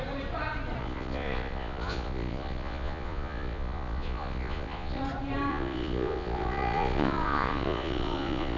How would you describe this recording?
Walking in the temple, Traffic sound, sound of birds, The plane flew through